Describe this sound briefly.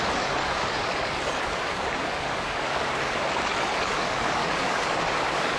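Fast river water rushing steadily through a whitewater slalom course.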